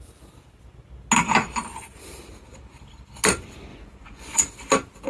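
A few sharp metallic clinks and knocks, about four of them spread over several seconds, as parts go into a motorcycle fork lower leg and a metal rod is worked down inside it. A short rising scrape comes near the end.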